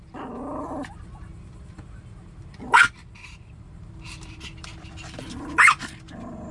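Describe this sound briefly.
Small terrier-type dog barking sharply in uneven bursts inside a closed car, with low growling between the barks.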